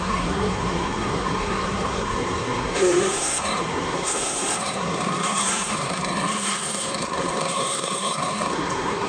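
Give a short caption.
Milling machine spindle running steadily while a body drill cuts into a metal bar.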